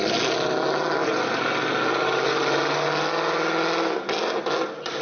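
Car engine running with a steady exhaust note, then a run of sharp clicks or knocks from about four seconds in as the sound fades.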